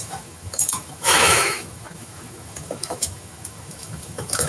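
A few faint, scattered clicks of laptop keys, with one soft breath out about one and a half seconds in.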